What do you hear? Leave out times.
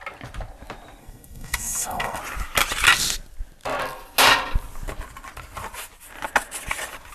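Big Shot die-cutting and embossing machine hand-cranked, its rollers pulling the plastic cutting plates and an embossing folder through. A low rumble comes with irregular clicks and knocks from the plates and the machine, which wobbles a little on the table.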